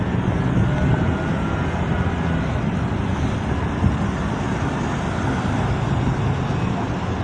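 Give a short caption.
Street traffic: cars driving past close by, a steady run of engine and tyre noise.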